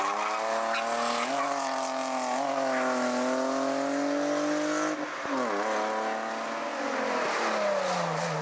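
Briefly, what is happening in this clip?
Hillclimb race cars accelerating hard up a twisting mountain road. Engine pitch climbs steeply through each gear and drops sharply at each upshift, many times over, as one car passes and the next arrives. Tyres squeal at times in the hairpins.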